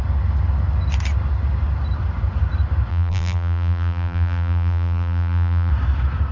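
Low, steady rumble of the Norfolk Southern geometry train backing slowly down the siding in the distance, with two sharp clicks about a second and a half and nearly three and a half seconds in.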